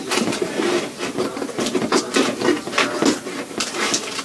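Scissors cutting and scraping at a cardboard shipping box: a run of irregular scratchy snips and scrapes.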